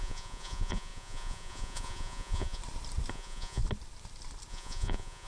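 Walking footsteps on a dry forest floor of needles and twigs, a steady pace of about one step every 0.6 seconds, over a low rumble of wind and handling on the microphone.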